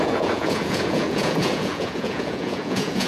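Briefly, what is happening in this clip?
Union Pacific passenger cars rolling past, their wheels clicking over rail joints in quick clusters. The rumble fades as the last car goes by.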